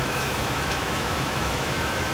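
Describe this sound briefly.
Steady low roar of a glassblowing hot shop's equipment, the gas burners of the furnace and glory hole and their blowers, with a faint steady hum over it.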